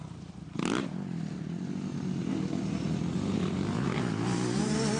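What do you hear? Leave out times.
Motocross bike engine revving hard, its pitch climbing and dropping again and again as the bike accelerates and backs off around the track.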